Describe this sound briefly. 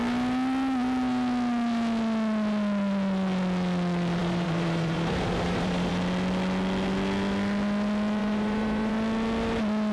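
Onboard sound of a Honda CBR1000RR (SC77) inline-four at track speed.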